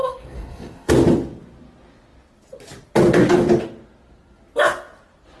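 Plastic toiletry bottles knocked off the rim of an empty bathtub by a puppy, clattering down into the tub with hollow ringing thuds: one fall about a second in, then a longer clatter of several hits just after three seconds. A shorter sharp sound follows near the end.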